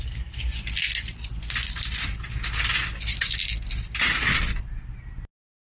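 Dried banana skins and plant heads crackling and rattling on a large metal plate as a hand shuffles them, in several short bursts over a low hum. The sound cuts off suddenly about five seconds in.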